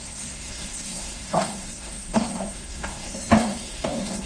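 Broccoli and carrots sizzling in hot oil in a frying pan, with a steady hiss, while a spatula stirs them, scraping and knocking against the pan about seven times.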